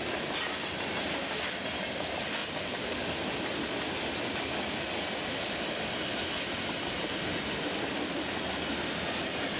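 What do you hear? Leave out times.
A Canadian Pacific mixed freight train's cars (tank cars, covered hoppers, boxcars) rolling past, with steady wheel-on-rail noise and repeated clicking over the rail joints.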